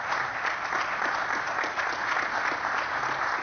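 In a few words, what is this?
applause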